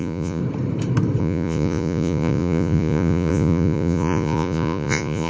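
A steady low background rumble, with a few faint clicks of a metal spoon against a steel plate as the food is scooped up.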